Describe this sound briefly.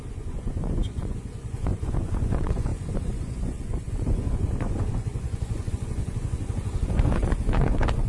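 Wind buffeting a phone's microphone.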